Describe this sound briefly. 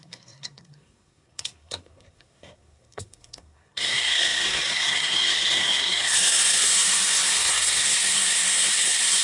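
Light clicks and taps as a flap disc and its flange nut are fitted onto an angle grinder.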